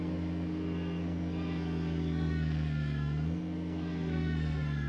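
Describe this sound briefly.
Kubota BX23S subcompact tractor's three-cylinder diesel running hard under heavy load as it strains against a tow rope on a fallen tree, with a higher whine over the engine note.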